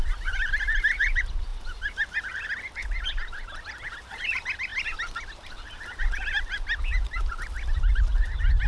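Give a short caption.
A flock of young goslings calling continuously: overlapping high, quick trilling peeps from many birds at once.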